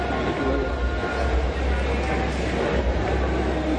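A steady low rumble under a hubbub of indistinct voices.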